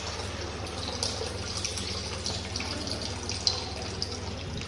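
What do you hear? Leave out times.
Water running from a white PVC outlet pipe into a red plastic bucket as the model's flush tank empties, with a few drips. The tank emptied because the weight came off its spring-loaded footrest, which opened the outlet. The flow is steady and eases off slightly.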